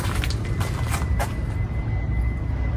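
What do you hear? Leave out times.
Footsteps and a few light taps on brick paving, over a low steady outdoor background hum.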